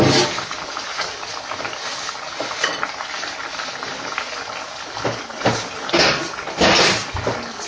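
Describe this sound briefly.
Kitchen handling sounds: scattered knocks and clinks of dishes, pots and cupboard doors being moved.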